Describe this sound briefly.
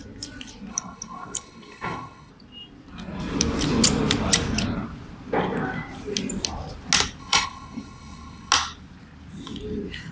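A precision screwdriver working screws on the plastic frame of a DPVR VR headset: scattered sharp clicks and taps of tool and plastic.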